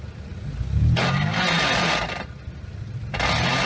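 An off-road 4x4 SUV's engine running at low revs, then revved hard twice, each rev about a second long with the pitch rising and falling, as the wheels spin in loose dirt with a loud rushing hiss.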